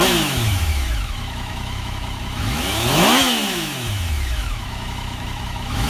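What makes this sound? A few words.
motorcycle engine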